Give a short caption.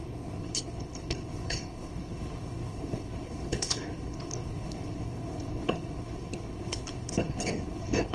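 Steel knife and fork clinking and scraping on a ceramic plate while cutting cooked chicken.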